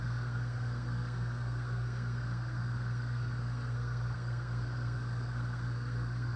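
Steady machine hum of room ventilation: a constant low drone with an even hiss over it, unchanging throughout.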